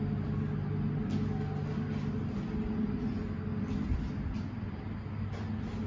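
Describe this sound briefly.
Steady low background hum with a few faint clicks.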